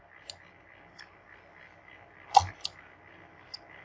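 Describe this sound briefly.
Computer mouse clicking: a few scattered clicks.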